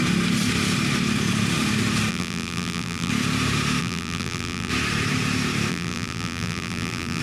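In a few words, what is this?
vehicle engine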